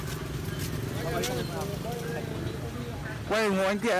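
Men talking over a steady low rumble, with a louder voice speaking up close near the end.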